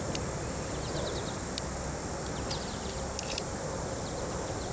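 Steady low rumble of wind on the microphone, with a few sharp clicks and faint high chirps scattered through it.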